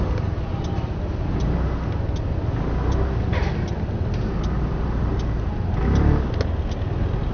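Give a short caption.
City street traffic: passing cars give a steady engine and tyre rumble.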